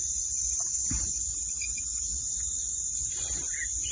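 Steady, unbroken high-pitched buzz of an insect chorus, with a few faint short chirps about two and four seconds in.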